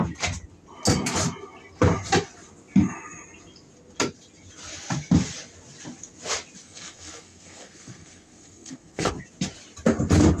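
Irregular knocks and clatter of tools or hardware being handled and set down, with a denser run of bumps near the end.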